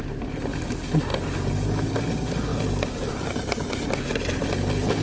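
A towing vehicle's engine running with a steady low hum whose pitch slowly rises, under a constant crackling of a child's trike's small wheels rolling and sliding over packed snow.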